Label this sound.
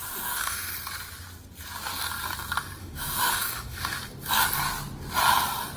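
concrete trowel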